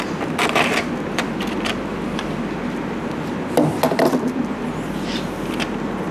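Stiff red masking tape being laid and smoothed down by hand over a plywood board: scattered crackles and taps, loudest about half a second in and again near the middle, over a steady background noise.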